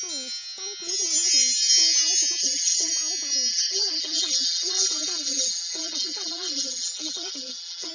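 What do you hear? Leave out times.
Wind chimes ringing, a dense shimmer of high tones.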